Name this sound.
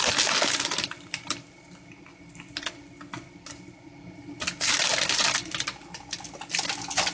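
potato chips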